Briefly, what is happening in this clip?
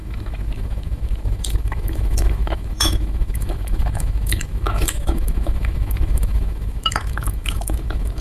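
Close-miked chewing and biting of goat-trotter curry (gulai kaki kambing), eaten by hand. Sharp mouth clicks and crunches come at irregular intervals.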